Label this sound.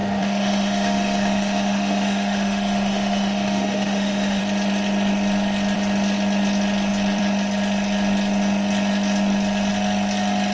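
vacuum pump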